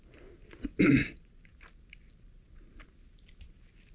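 A man clears his throat once, briefly, about a second in. Faint mouth clicks and breaths come before and after it.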